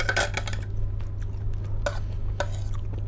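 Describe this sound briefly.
Eating with a metal spoon from a ceramic plate: irregular spoon clinks and scrapes on the plate and close-up mouth sounds of eating rice porridge, picked up by a clip-on microphone. A steady low hum runs underneath.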